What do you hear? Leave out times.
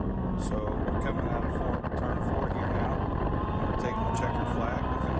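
Legend car's Yamaha four-cylinder motorcycle engine at racing speed, heard from inside the cockpit. Its note rises and falls over and over as it accelerates down the straights and backs off into the turns.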